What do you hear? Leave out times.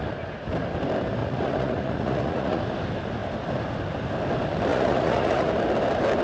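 Airbus A320's jet engines running as it lines up and begins its takeoff roll.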